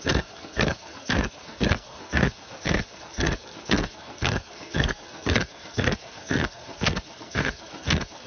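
Automatic face-mask machine running, its mechanism knocking in an even cycle about twice a second as masks with ear loops move through its stations.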